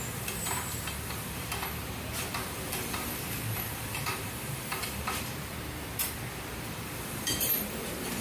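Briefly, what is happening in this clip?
Metal clicks and clinks of fittings, pipes and tools being handled on a 6D16 diesel injection pump fixed to a calibration test bench, over a steady low hum.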